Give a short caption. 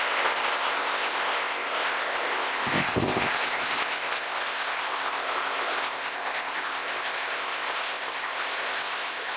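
Heavy rain falling steadily in a downpour.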